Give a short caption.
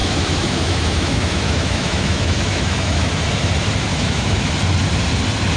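Waterfall: the steady rush of water pouring down and splashing onto rocks, unbroken and loud.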